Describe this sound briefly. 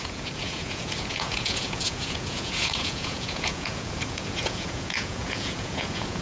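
Origami paper being folded and creased by hand: faint crinkling and scattered soft ticks and rustles at irregular intervals.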